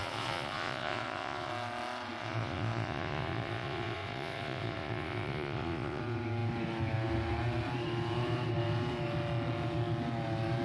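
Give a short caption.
Car engine held at high revs through a smoky burnout and donuts, its pitch wavering up and down as the driver works the throttle, with tyres squealing and spinning.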